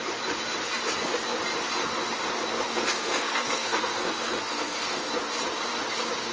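Steady background hiss with a few faint ticks scattered through it, and no distinct event.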